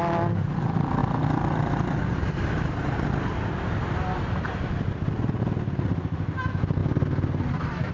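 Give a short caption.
Motor scooter engine running at low speed in slow traffic, with other motorbikes passing close around and wind rumble on the microphone.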